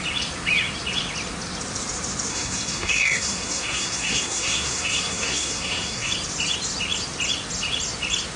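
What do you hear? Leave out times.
Birds calling from the bush, faint: rapid runs of short repeated chirping notes at two different pitches, coming and going throughout.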